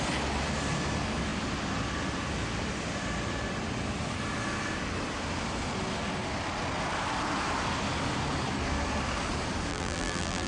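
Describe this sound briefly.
Steady outdoor background noise, a dense rumble and hiss typical of distant traffic, with a few faint short high tones.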